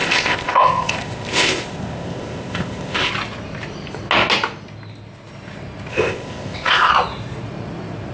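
A plastic seasoning bag crinkling briefly, then scattered clinks, knocks and short scrapes of kitchen utensils and dishes being handled, with one sharp ringing clink about half a second in.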